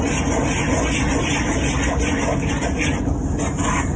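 Spoon stirring a dry flour mixture in a stainless steel bowl: faint, rhythmic scraping strokes, about four a second.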